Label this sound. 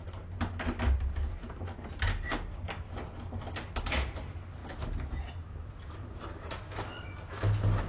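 door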